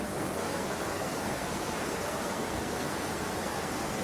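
Steady rush of water from a fast-flowing mountain headwater stream.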